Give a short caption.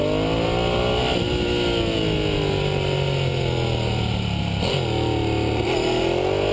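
Ducati Hypermotard 1100's air-cooled L-twin engine, heard from a camera mounted on the bike's belly, being ridden hard on a track. The engine note climbs and drops again and again, revving up through the gears and falling back on shifts and braking.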